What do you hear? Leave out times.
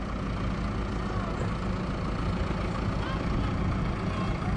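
Farm tractor engine running close by as it tows a parade float, a steady low rumble.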